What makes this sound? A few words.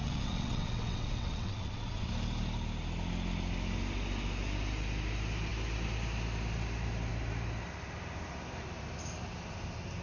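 truck engine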